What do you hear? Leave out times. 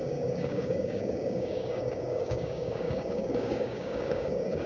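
HO-scale model train running along the track, heard from a camera riding on it.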